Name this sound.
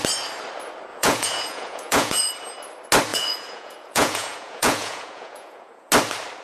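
rifle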